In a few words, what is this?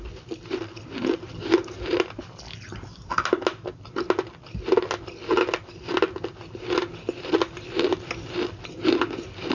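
chewing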